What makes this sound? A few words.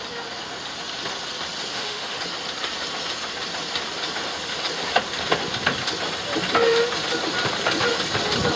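steam locomotive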